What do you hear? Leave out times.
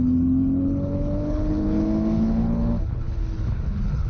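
Car engine heard from inside the cabin, accelerating hard.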